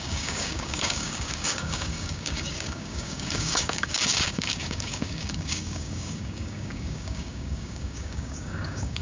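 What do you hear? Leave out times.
Scattered clicks and rustling from hands handling a green coconut over a pile of dry twigs.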